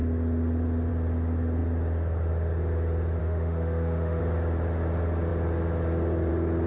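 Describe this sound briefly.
Carbon Cub light aircraft's piston engine and propeller running steadily in cruise, heard from inside the cockpit as a loud, even drone; the pitch of the drone shifts slightly a couple of times.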